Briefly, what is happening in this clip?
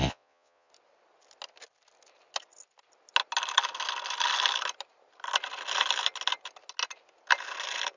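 A hand driver tightening the mounting nuts on a microwave oven's magnetron.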